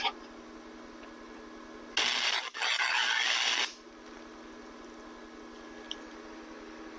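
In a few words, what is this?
welder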